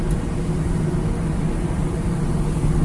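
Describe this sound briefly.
Steady engine and tyre road noise heard inside a moving car's cabin, a constant low hum and rumble at cruising speed.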